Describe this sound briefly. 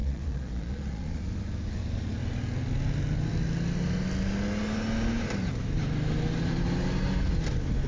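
Touring motorcycle engine accelerating through the gears.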